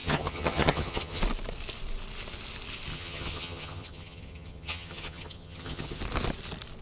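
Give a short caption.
A block of reformed gym chalk mixed with charcoal and confetti being crushed and crumbled by hand, giving a continuous crackling crunch. Many sharp snaps come through as the crumbled chunks and confetti pieces break and shift.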